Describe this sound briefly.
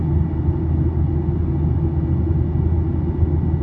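Steady cabin noise of a Boeing 737-800's CFM56-7B jet engines and airflow during the climb, heard from inside the cabin, with a faint high whine.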